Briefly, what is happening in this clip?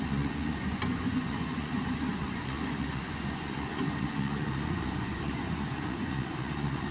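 A vehicle engine running steadily at an even speed as it drives along a road, with road and wind noise.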